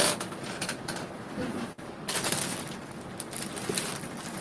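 Rummaging through a box of packaged costume jewelry: rustling of packaging with small scattered clicks and taps as pieces are moved about.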